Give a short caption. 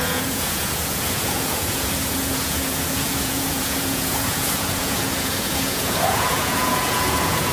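The spindle motor of a 2004 Intermac Pro CNC stone center runs with a steady hum while wet-cutting a sink opening in a stone countertop.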